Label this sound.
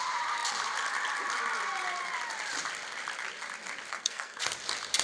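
kendo shouts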